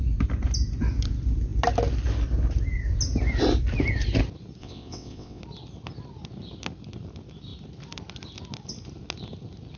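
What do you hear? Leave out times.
Small birds chirping over a quiet outdoor background, with a wood fire crackling in scattered sharp pops.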